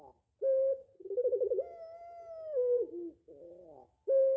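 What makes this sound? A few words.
dove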